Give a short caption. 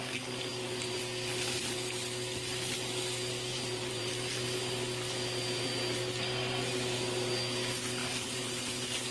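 Bissell vacuum running steadily with its crevice tool, a steady motor hum under a high whine, sucking up gritty dirt, fluff and confetti off carpet with debris crackling through the nozzle.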